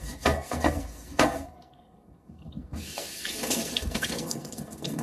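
Kitchen tap running into a metal sink as a wire oven rack is rinsed: two sharp sounds in the first second and a half, then a steady rush of water from about three seconds in.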